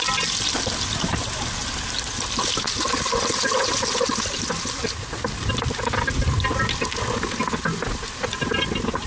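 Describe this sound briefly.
Sliced onions sizzling in hot oil in a pot, with a wooden spoon stirring and knocking against the pot.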